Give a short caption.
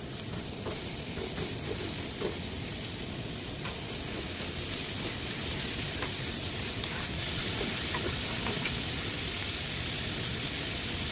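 Pork belly slices and sliced green onion sizzling in a nonstick frying pan.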